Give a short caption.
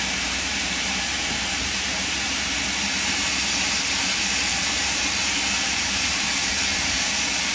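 Large sawmill band saw running and cutting through timber as logs and slabs are fed into the blade, a steady loud noise without breaks.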